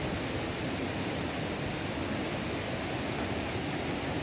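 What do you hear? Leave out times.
Steady, even rushing noise with a fluttering low rumble.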